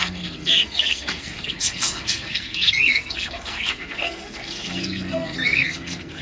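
Small birds chirping and squawking in short calls, with the lower sounds of small dogs close by.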